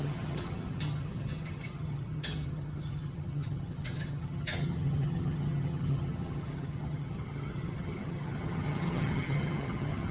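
A few sharp metallic clicks and taps of a hand tool working the bolts of a steel scooter box bracket while it is being tightened, over a steady low hum.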